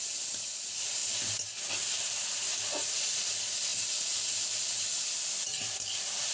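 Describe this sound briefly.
Chopped boiled banana flower sizzling steadily in hot oil in a kadai while a spatula stirs and scrapes it around the pan.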